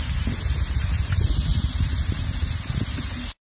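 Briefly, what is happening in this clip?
Food sizzling as it fries, a steady crackling hiss.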